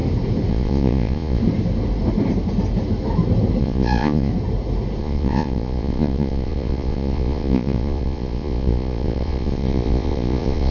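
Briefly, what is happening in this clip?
Diesel train running along the rails with a steady rumble of wheels and engine.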